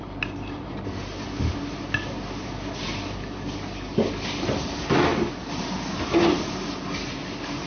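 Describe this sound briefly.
A metal spoon clinking and scraping against a plate while scooping rice, a few scattered clinks at uneven intervals.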